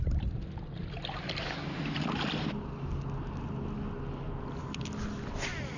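Released bass splashing back into the lake about two seconds in, over wind on the microphone. Near the end, a click and a brief whir from the baitcasting reel as the rod is cast.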